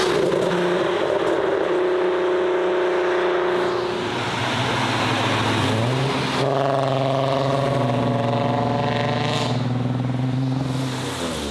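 Performance Volkswagen Golf engines running loud at high revs in two stretches: one note held steady for about four seconds, then a second rising in pitch, held high and falling away near the end.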